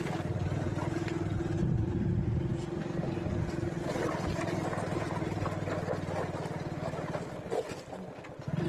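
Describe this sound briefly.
Small commuter motorcycle engine running under way, with road and wind noise.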